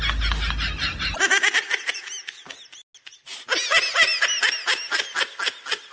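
Rapid, high-pitched laughter in quick repeated bursts. It fades out about one and a half seconds in and starts again about three and a half seconds in.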